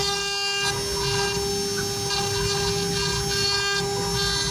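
CNC router spindle running at a steady high whine while a fine carving bit cuts a 3D relief into a wood board. A higher, ringing cutting whine swells and fades every second or so as the bit's load changes along the toolpath.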